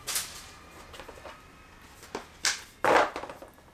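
Thick cardboard player-aid sheets and cards from a board-game box being handled and set down on a wooden table: a few short rustles and slaps, the loudest about three seconds in.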